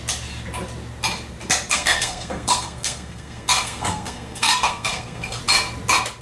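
Kitchen utensils clinking and knocking against a stainless steel saucepan and the stovetop: a string of irregular sharp clicks, some with a short metallic ring.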